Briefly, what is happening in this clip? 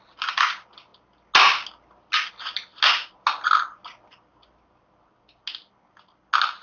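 Handling noise from an opened desktop tower case and a plastic package.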